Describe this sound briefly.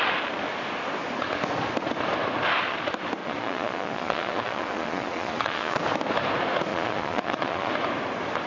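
Fireworks display: shells bursting with many sharp cracks and crackles, over a steady rushing noise that does not let up.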